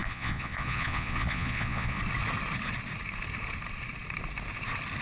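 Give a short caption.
Skis sliding over packed snow on a downhill run: a steady rushing hiss.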